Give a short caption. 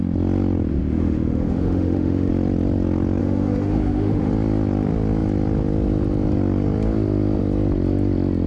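Dirt bike engine running under the rider, steady with a rise and fall in pitch as the throttle changes.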